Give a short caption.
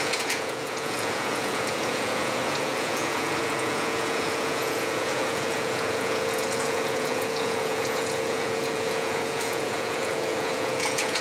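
Index 25 automatic turret lathe running and cutting 303 stainless steel, a steady mechanical whine with clicking and rattling from its slides and turret.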